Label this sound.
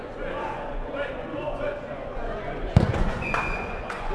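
dodgeball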